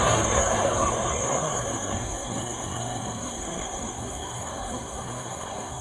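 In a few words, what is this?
jet airliner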